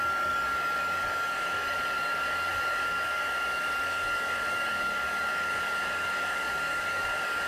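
Embossing heat gun running steadily, its fan blowing with a steady whine, as it melts clear embossing powder on card.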